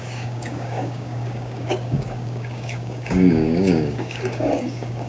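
Close-miked chewing and wet mouth clicks from someone eating sauce-dipped seafood-boil food such as boiled egg. About three and a half seconds in there is a short hummed "mmm" of enjoyment, over a steady low hum.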